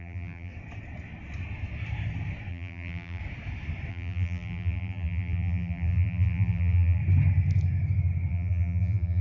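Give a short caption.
Inside an intercity bus moving through traffic.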